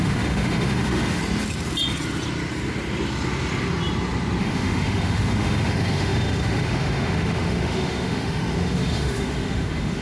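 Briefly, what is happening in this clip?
Street traffic: a steady, loud rumble of passing motorbike and car engines, with no single vehicle standing out.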